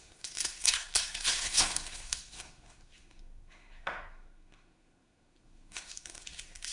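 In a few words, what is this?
card pack wrapper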